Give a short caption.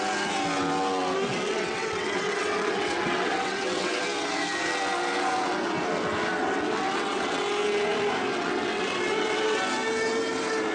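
Several winged sprint car engines running together around a dirt oval, their pitches rising and falling against each other as the cars accelerate and back off through the turns.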